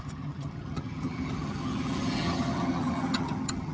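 A motor vehicle running and passing nearby, its sound swelling toward the middle and easing off, with a few sharp clicks over it.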